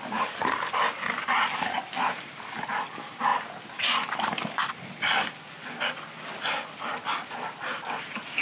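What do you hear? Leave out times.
Two golden retrievers play-fighting, giving short, irregular play growls as they wrestle.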